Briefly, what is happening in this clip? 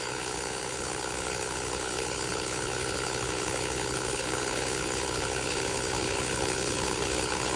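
Fully automatic gunfire from several guns in turn.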